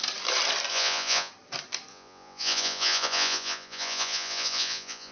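Baking paper crinkling and rustling in irregular bursts as a sheet of baked seed cracker is flipped over and the old paper is peeled off its top.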